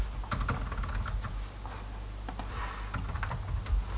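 Typing on a computer keyboard: two quick flurries of key clicks over a steady low hum.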